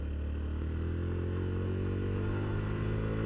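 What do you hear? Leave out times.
1985 Honda Elite 150 Deluxe scooter's single-cylinder four-stroke engine pulling under throttle, its pitch rising slowly and steadily as the scooter gathers speed.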